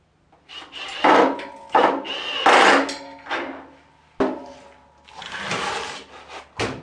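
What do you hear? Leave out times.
Steel loading ramps being moved about on a concrete floor: irregular clanks, knocks and scrapes of metal, some strikes ringing briefly.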